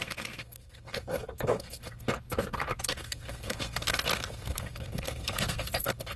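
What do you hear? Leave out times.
Plastic spice bag crinkling and rustling as ground spice is poured into a clear acrylic spice box, with scattered light clicks and a couple of sharper knocks of the acrylic pots.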